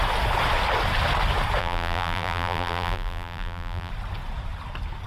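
Lake water splashing and sloshing as a person and a dog wade through the shallows. About two and a half seconds in it drops abruptly to a quieter, duller wash of water.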